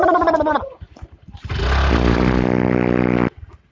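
A person's high, drawn-out vocal cry falling in pitch, then about a second and a half in a long, rough, guttural vocal sound lasting nearly two seconds that stops suddenly.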